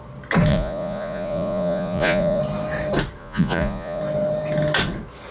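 A small electric appliance switching on with a click, humming steadily for about two and a half seconds and clicking off, then switching on again and humming for about a second and a half before clicking off.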